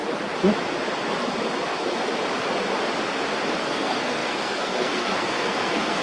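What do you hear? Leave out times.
Steady outdoor background hiss with a few faint clicks.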